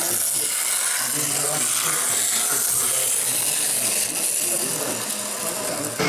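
Small electric motor of a model train whirring as the locomotive runs along the track, over the murmur of people talking.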